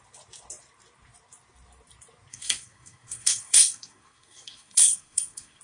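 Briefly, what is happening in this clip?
Boiled lobster tail shell cracking and snapping as it is pried apart by hand.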